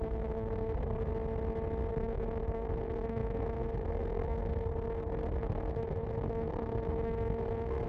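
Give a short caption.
Kawasaki Ninja 1000SX's inline-four engine and exhaust pulling hard in sixth gear at high speed: a steady high-pitched drone that climbs slowly in pitch as the bike gathers speed.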